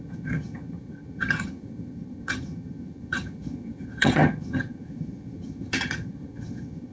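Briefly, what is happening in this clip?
Light, scattered clicks and ticks of a hex key turning the adjustment screws on a Cytac MegaFit holster, loosening it so a pistol will fit.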